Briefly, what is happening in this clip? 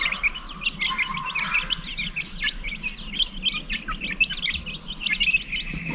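A flock of baby chicks peeping continuously in high, rapid chirps.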